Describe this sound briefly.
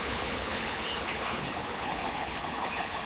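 Freight train of loaded container wagons running through at speed.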